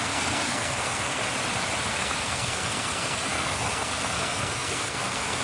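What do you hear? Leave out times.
Water streaming down an earthen bank and splashing into a muddy pool, a steady rushing sound.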